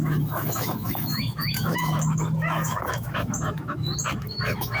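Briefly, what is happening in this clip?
American pit bull terriers close by giving short whines, among many light clicks and rustles.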